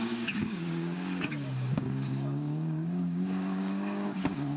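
Mitsubishi Lancer Evolution rally car's turbocharged four-cylinder engine accelerating hard at full throttle. Its pitch climbs and drops at three gear changes, about half a second in, at two seconds and near the end, with sharp cracks at the shifts.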